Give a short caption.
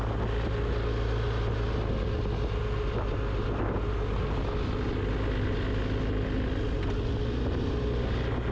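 BMW R 1250 GS Adventure's boxer twin engine running steadily as the motorcycle rides along a dirt road, with wind noise on the microphone.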